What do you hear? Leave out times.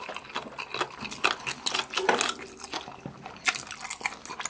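Close-miked eating sounds from two people: wet chewing and lip-smacking on sauced fried chicken drumsticks, a dense run of small wet clicks.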